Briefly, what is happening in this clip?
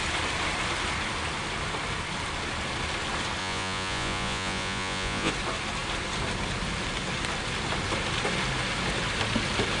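Steady hiss of sleet falling.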